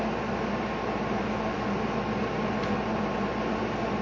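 Steady, even hiss with a faint low hum, unchanging throughout and with no distinct events: background room noise.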